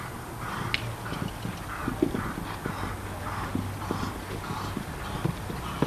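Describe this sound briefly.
Horse cantering on a sand arena, its hoofbeats coming in a steady rhythm, with a few sharper knocks in between.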